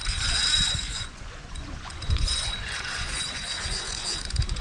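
Wind rumble on the microphone with light handling noise, and a faint steady high-pitched whine in the background.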